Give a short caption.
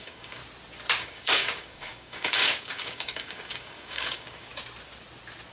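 Clear plastic bag rustling and crinkling as it is handled, in several short bursts.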